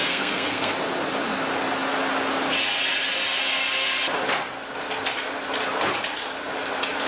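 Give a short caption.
Jackson Big Jack portable sawmill running.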